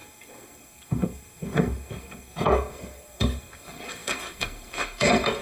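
Hand-sanding with 100-grit paper on the metal fittings inlet into a wooden shotgun buttstock held in a vise, bringing the metal flush with the wood. Short, uneven scrubbing strokes come in a quick flurry near the end, with one louder knock about halfway through.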